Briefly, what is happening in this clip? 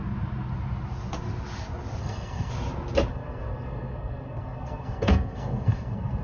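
Camper cabinetry being handled: a wooden cabinet door and a hinged flip-down storage panel opened, giving a few sharp clacks and knocks.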